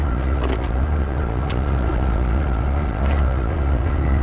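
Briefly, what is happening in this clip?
Fishing boat's engine running steadily with a low drone, with a few light clicks over it.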